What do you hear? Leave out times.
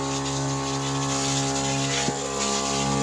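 ASPEE HiVel battery knapsack sprayer's electric pump humming steadily, with the hiss of the spray.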